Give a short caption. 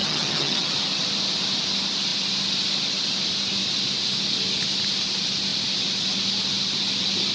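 A large flock of birds gathering in a tree to roost, hundreds of high calls merging into one dense, continuous chatter.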